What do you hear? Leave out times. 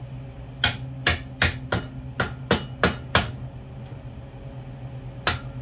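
Hammer blows on a spare axle used as a drift, driving a stuck rear axle out of a dirt bike.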